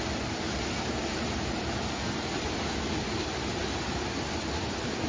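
Waterfall cascading over boulders into a rock pool: a steady rush of water.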